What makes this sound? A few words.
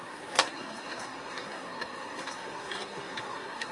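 turn signal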